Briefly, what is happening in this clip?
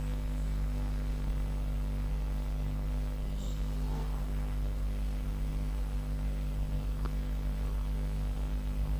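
Steady electrical mains hum with a stack of overtones, continuous and unchanging.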